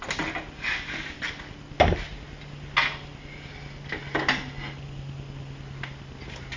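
Irregular metal clanks and knocks from a red hand-winch material lift being handled and moved into position. The loudest knock comes about two seconds in, and a faint steady low hum sets in just after it.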